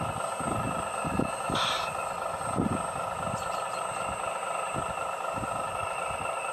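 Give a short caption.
Radio-controlled model excavator's motors whining steadily as it swings and lowers its boom.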